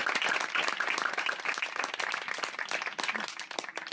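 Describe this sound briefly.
A crowd applauding.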